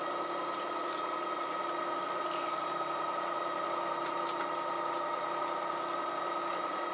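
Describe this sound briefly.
REX 6590 all-gear pipe threading machine, driven by its condenser motor, running steadily while its self-opening die head cuts a thread on the pipe. It gives a continuous even whine with a few light scattered clicks.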